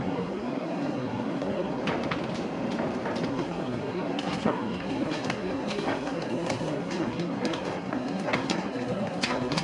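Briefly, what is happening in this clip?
Heavy wheeled logging machine's diesel engine running steadily as it drives along a woods trail, with irregular sharp clicks and clanks from the machine rattling and brush under the tyres.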